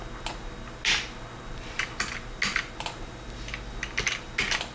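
Several irregular clicks from a computer keyboard and mouse, the sharpest about a second in: keyframes being selected on an editing timeline and removed with the Delete key.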